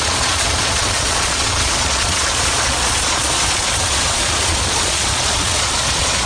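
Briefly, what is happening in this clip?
Pond fountain: a single vertical water jet spraying up and splashing steadily back into the pond.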